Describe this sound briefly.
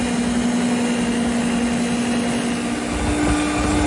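Electric hand mixer whipping cake cream in a glass bowl, its motor running with a steady whine.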